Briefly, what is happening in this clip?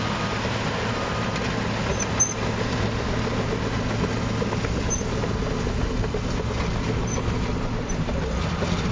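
A 2004 Caterpillar D5G crawler dozer's diesel engine running steadily as the dozer drives and manoeuvres on its tracks, its note shifting a few times.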